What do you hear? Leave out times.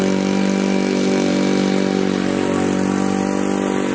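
Honda walk-behind lawn mower's four-stroke engine running steadily under load as it cuts long grass.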